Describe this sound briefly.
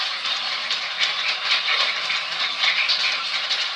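Steady hissing background noise with a faint crackle and no clear pitch or rhythm.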